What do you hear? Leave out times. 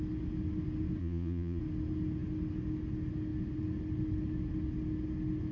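Cabin noise of an Airbus A330-300 taxiing: the jet engines run at a steady low power under a deep rumble, with one constant droning tone and no spool-up.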